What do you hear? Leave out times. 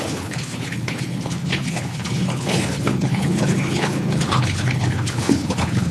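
Young pigs eating.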